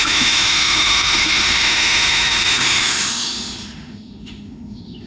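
Black+Decker cordless drill running at steady speed as it bores a small pilot hole through the plastic wall of a milk crate, then releasing the trigger and spinning down with a falling whine about three seconds in.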